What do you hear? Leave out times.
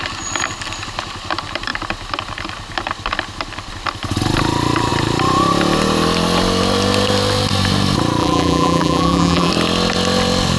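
Sinnis Apache 125's single-cylinder engine under way, heard from on the bike.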